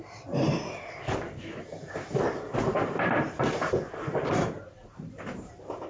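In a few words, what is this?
knocks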